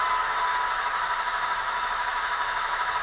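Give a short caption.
Soundtraxx Tsunami sound decoder playing a simulated EMD 645 diesel engine through the HO scale model's small speaker, thin and without bass. The engine note rises a couple of times as the throttle is notched up.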